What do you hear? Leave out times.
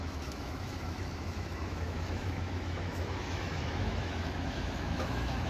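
Diesel engine of heavy construction machinery running steadily, a constant low hum under general site noise.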